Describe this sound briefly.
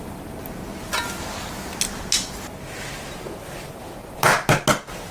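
Food preparation sounds: bread soaked and turned in an enamel dish of egg mixture, with scattered clicks and knocks of utensils and dishes.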